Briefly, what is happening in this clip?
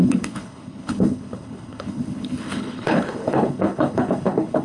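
Hands working an electric drill's trigger switch, wires and power cord: scattered small plastic clicks and taps.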